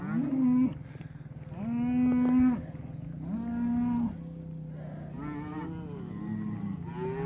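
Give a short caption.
A herd of beef cows and calves mooing over and over, the calls of different pitches often overlapping, over a steady low drone.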